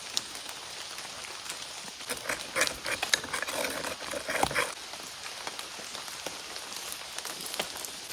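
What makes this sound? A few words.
spoon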